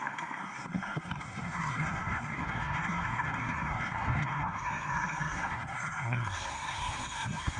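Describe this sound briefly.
Underwater sound picked up through a camera housing: a steady hiss and low rumble.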